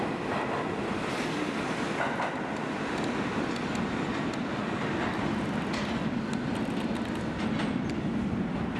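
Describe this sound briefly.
New York City subway train running out of an underground station past the platform: a loud, steady rumble of steel wheels on the rails that holds until the last car has passed.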